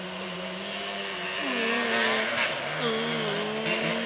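A small off-road vehicle's engine running steadily, then revving up twice in the second half as it rides through the brush.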